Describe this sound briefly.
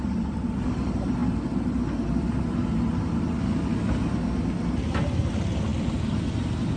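JCB backhoe loader's engine running steadily under load as the backhoe arm digs.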